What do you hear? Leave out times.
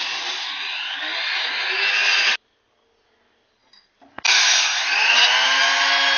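Handheld electric buffing tool running against a rusty car AC compressor housing to clean the rust off.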